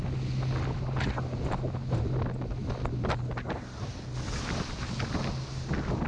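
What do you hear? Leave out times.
A small open boat's motor running steadily under way through choppy sea, with water splashing and slapping against the hull and heavy wind buffeting the microphone.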